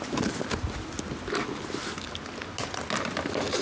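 Scattered light knocks, clicks and rustling of a handheld phone being handled and carried about.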